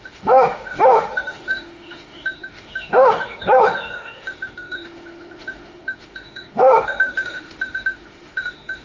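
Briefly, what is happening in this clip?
Hunting dogs baying at a wild boar held at bay.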